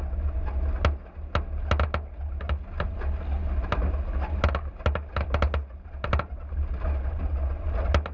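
Car driving over a rough dirt track: a steady low rumble with irregular sharp knocks and rattles, several a second, as the vehicle jolts over ruts and stones.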